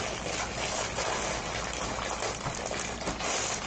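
Thin plastic carrier bag rustling and crinkling as it is handled and a drink cup is pulled out of it, with a sharper crackle about two and a half seconds in.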